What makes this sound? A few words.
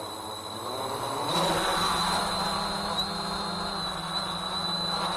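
drone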